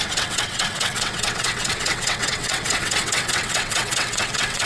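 New Holland 451 sickle bar mower running, its freshly fitted knife clattering back and forth against the guards in a rapid, even rhythm of sharp clicks, over the tractor engine's steady hum.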